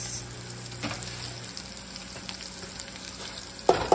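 Green pepper strips sizzling in oil in a frying pan. Near the end come several sharp knocks and taps as rice is tipped from a plastic measuring cup into a pot of boiling water.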